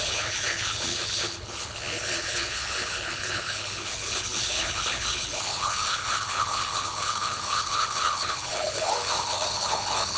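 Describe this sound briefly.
Electric toothbrush buzzing while teeth are brushed, its tone shifting as the head moves around inside the mouth.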